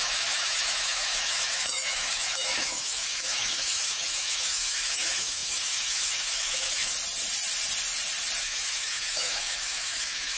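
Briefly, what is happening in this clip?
Cubed potato, papaya and tomato sizzling steadily in hot oil in a pan while a metal spatula stirs them, with a few light scrapes.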